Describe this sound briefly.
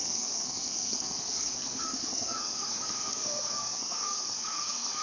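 Steady, high-pitched insect chorus.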